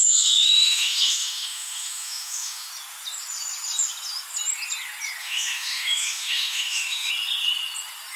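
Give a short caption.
Several birds singing and calling over one another: high chirps, rapid trills and short whistles.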